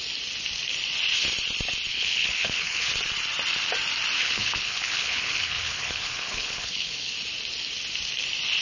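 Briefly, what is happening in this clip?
Diced pork and onions sizzling as they fry in a wok. A metal ladle scrapes and clicks against the pan as they are stirred.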